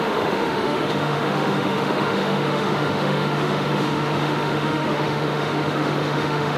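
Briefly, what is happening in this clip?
A heavy vehicle engine running steadily with a low hum.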